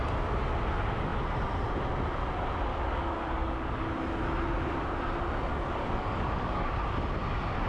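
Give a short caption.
Dualtron X Limited electric scooter riding fast on asphalt: steady wind rush on the microphone and tyre noise, with the electric motors' whine drifting up and down in pitch as the speed changes.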